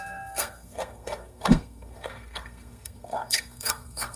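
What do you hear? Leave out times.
Close-miked eating of a frozen yogurt ice cream bar: bites, wet mouth smacks and chewing clicks, scattered irregularly throughout.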